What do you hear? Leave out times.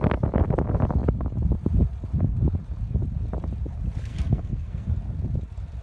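Wind buffeting the microphone from a moving vehicle, coming in loud, irregular gusts over a steady low rumble.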